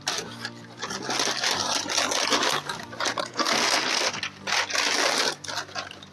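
Brown kraft packing paper crinkling and rustling as it is pulled and unfolded inside a cardboard box, in uneven spells of crackling, loudest about three and a half seconds in.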